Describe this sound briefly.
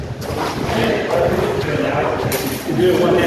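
Practice longswords clashing in sparring: about half a dozen sharp clacks at irregular intervals, with voices talking between the exchanges.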